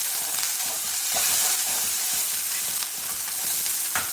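Chopped onions sizzling in hot oil in a metal kadhai, stirred with a slotted metal spatula that knocks against the pan a couple of times.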